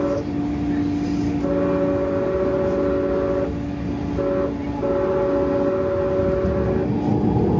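Train horn sounded in the long, long, short, long grade-crossing pattern, heard over the running noise of a Siemens S70 light rail car. The low rumble of the car grows louder near the end.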